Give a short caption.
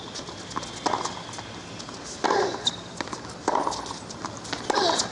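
Tennis rally.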